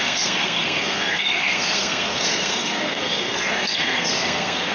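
Asian glossy starlings calling: about five short, high chirps spread out, over a steady background hiss.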